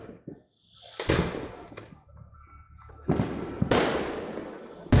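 Aerial fireworks shells bursting at a distance: a series of about five booms, each trailing off in echo. Near the end a louder bang sets off a steady rush of noise.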